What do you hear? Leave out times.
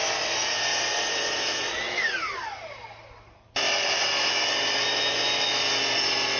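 Power saw crosscutting rough-sawn walnut boards to length, running in three bursts. Each burst ends in a falling whine as the blade spins down.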